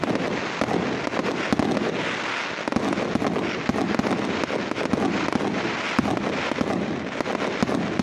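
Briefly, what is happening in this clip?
Aerial fireworks display.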